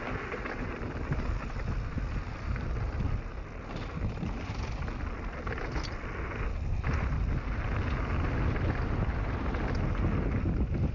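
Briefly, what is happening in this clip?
Mountain bike rolling fast down a loose gravel and dirt trail: a steady rumble of the tyres over dirt and stones, with wind on the microphone and short clatters from the bike over bumps.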